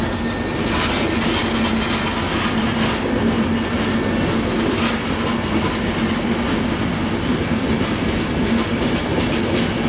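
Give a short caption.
Train on the rails growing steadily louder.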